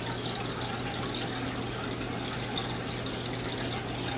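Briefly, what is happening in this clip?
Aquarium water running and bubbling steadily, a continuous trickle from the tank's filter and aeration, with a low steady hum underneath.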